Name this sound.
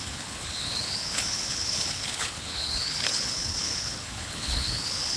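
insect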